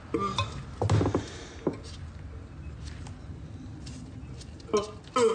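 Metal knocks and clinks from the internals of a cut-open hermetic reciprocating compressor as the rotor and crank assembly are handled, with a sharp knock at the start and a louder one about half a second in. From about four and a half seconds in, short pitched squeaks repeat about twice a second as the assembly is worked and the pistons move.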